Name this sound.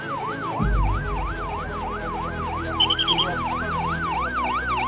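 siren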